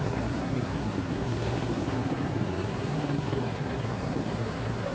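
Steady road traffic: the engines of passing vehicles make a continuous noise, with no single event standing out.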